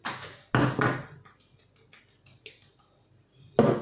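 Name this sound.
spice grinder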